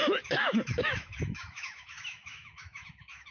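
A person coughing hard, about four coughs in quick succession, with birds chattering faintly afterwards.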